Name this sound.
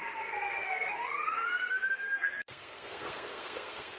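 street ambience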